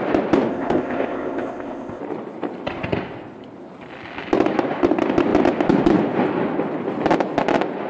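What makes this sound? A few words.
fireworks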